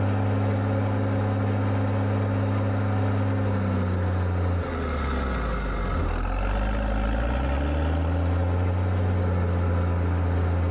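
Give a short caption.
Fendt Favorit 818 tractor engine running loud.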